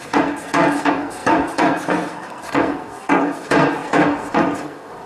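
About a dozen sharp knocks from a tool striking along the metal riffle tray of a dry washer while the new riffle cloth is stretched tight over it. They come roughly two to three a second, each with a short ring, and stop about four and a half seconds in.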